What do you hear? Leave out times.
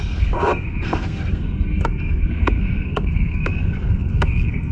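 Low rumble of wind buffeting the microphone on an open boat, with a faint steady high whine underneath.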